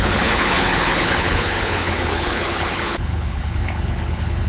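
Mercedes 500SEC's 5.0-litre M117 V8 running steadily at idle moments after starting, a low rumble with a hiss over it. The hiss drops away about three seconds in, while the rumble carries on.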